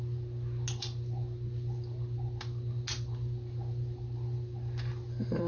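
A few small, sharp clicks of a spincast fishing reel's metal parts being handled and fitted together, over a steady low hum. Near the end comes a short sound that falls in pitch.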